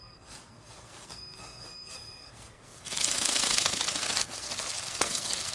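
Rapid, dense buzzing rattle close to the microphone, like the motor-driven flapping wings of a Bionic Bird ornithopter drone. It starts suddenly about two and a half seconds in and is loudest for about a second and a half, then carries on a little weaker.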